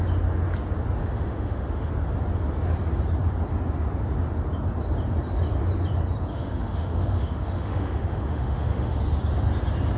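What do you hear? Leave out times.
Small songbirds chirping and singing in short, high, repeated trills over a steady low rumble.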